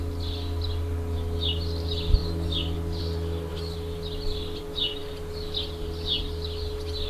merscheid, barn yard
On a barn yard near a bigger cow shed. The sound of a generator, the moving animals in the shed, swallows flying around and a plane passing the sky.
Merscheid, Scheune
An einer Scheune in der Nähe einer größeren Kuhherde. Das Geräusch von einem Generator, die sich bewegenden Tiere in der Herde, Schwalben fliegen umher und ein Flugzeug überquert den Himmel.
Merscheid, basse-cour
Dans une basse-cour, à proximité d’une étable à vaches. Le bruit d’un générateur, les animaux qui bougent dans l’étable, des hirondelles qui volent un peu partout et un avion qui traverse le ciel.
Project - Klangraum Our - topographic field recordings, sound objects and social ambiences